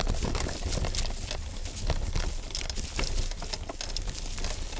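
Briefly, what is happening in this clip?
Mountain bike clattering and rattling over a rough, rocky, leaf-covered dirt trail, with many irregular knocks, and wind rumbling on the microphone.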